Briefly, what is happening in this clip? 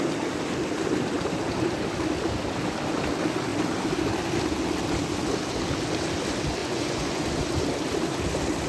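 Shallow rocky stream rushing and splashing over and between boulders, a steady, unbroken sound.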